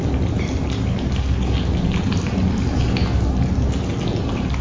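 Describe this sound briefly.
Kittens chewing and lapping chunks of wet cat food from plates: faint wet smacking and small clicks over a low steady hum.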